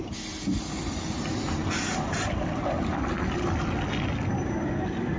Sound effects > Vehicles
final bus 8
finland, bus